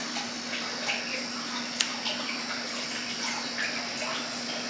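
Steady whirr of an electric box fan with a low hum, and one sharp click about two seconds in, the snip of grooming scissors trimming hair at a poodle's ear, with a few fainter clicks around it.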